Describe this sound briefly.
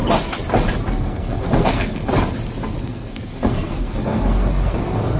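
Ex-Leeds electric tram running along the track, heard from its open end.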